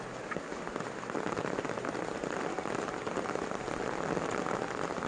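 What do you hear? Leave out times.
Steady rain falling on dense tropical foliage such as banana leaves and palms.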